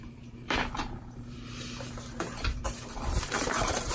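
A glass nail polish bottle set down with a sharp knock on a glass work mat about a second in, followed by a few lighter taps. Near the end, plastic crinkles as a mailer bag is moved.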